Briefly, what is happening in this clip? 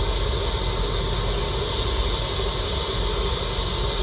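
Storm wind rushing and roaring steadily, slowly building in strength, with a faint steady whine underneath.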